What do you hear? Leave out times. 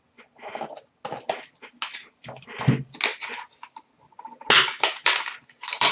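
Trading-card boxes and packaging handled on a counter: a string of short clicks, taps and rustles as a box is opened and its contents lifted out. It begins with a brief scrape that slides down in pitch.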